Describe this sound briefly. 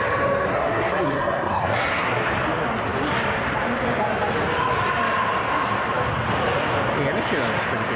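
Ice hockey rink sound: indistinct voices of players and spectators calling and shouting in the echoing arena, with a couple of sharp knocks from play on the ice.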